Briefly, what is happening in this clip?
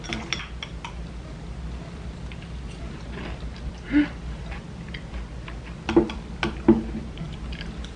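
Plastic spoon clinking and scraping against a glass mug of yogurt and granola.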